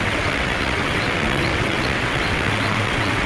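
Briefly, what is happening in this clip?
Steady rain falling, an even hiss that does not change.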